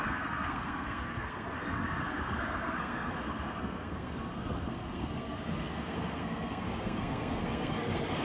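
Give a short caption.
City transit bus approaching along a street and passing close by.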